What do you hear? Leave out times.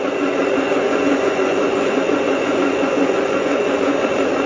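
Metal lathe running while a carbide insert tool turns a steel bar: a steady machine hum with a high-pitched cutting whine. The whine shifts a couple of times as the cut changes.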